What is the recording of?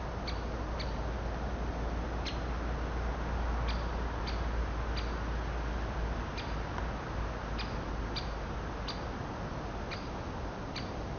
Soundscapes > Nature
Recorded that sound by myself with Recorder - H1 Essential